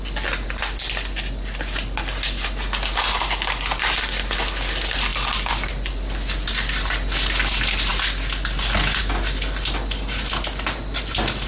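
Paper butter wrapper crinkling and rustling as it is peeled off a cold, refrigerated stick of butter, an irregular crackle of small sounds.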